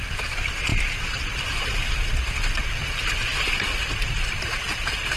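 River water rushing and lapping against an inflatable pontoon boat over a steady low rumble, with a couple of light knocks about one second and three and a half seconds in.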